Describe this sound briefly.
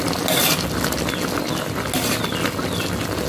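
A metal spoon stirs and scrapes around an aluminium wok of chicken simmering in thick coconut-milk sauce, over a steady bubbling hiss. It clinks against the pan now and then.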